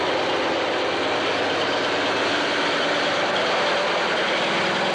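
Semi-truck's diesel engine running steadily at low speed as the truck rolls slowly past close by.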